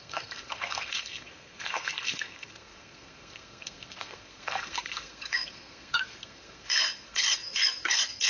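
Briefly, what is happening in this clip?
Shallow stream water splashing and sloshing in irregular bursts as hands work a live eel in it, over a light trickle.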